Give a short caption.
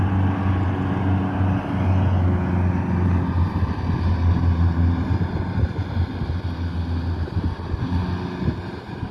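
Farm machinery engine running steadily with a low hum in a rice field at harvest.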